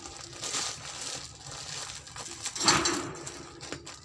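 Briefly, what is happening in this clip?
A metal wire cage rattling and clattering in several bursts as a rabbit moves about inside it, with quieter gaps between.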